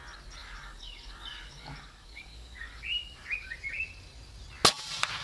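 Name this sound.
crow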